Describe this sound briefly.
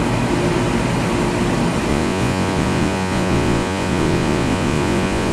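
A steady, low mechanical drone that does not change.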